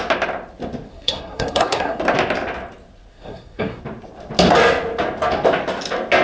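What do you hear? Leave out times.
Table football (foosball) play: the ball cracking off hard plastic figures and rods slamming and rattling in their bearings, a rapid, irregular series of sharp knocks and clacks.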